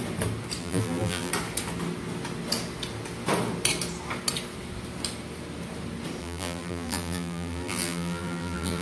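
Spoon and fork clicking and scraping against a plate at irregular moments as someone eats, over a faint steady low hum.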